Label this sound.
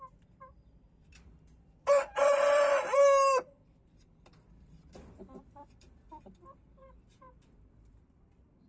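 rooster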